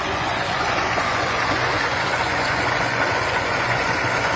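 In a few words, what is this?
stream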